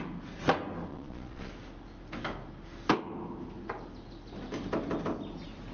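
Timber crossbeams knocking and clunking as they are slotted by hand into wooden OSB rails on a shipping container's corrugated steel wall: a series of separate knocks, the sharpest about two and a half seconds in, with a quick cluster of lighter taps near the end.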